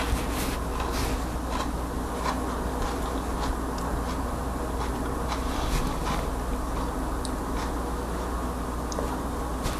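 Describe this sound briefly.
Raw Marconi red pepper being bitten and chewed, with crisp crunches.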